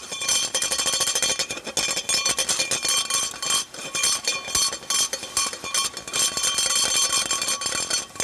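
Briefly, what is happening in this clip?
Rear shock absorber on a Toyota SW4 being shaken by hand, clanking and rattling with a metallic ringing in quick repeated knocks. This is the rear-suspension knock of a broken shock absorber, the noise the customer had taken for keys rattling.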